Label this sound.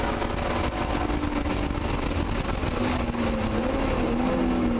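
car engine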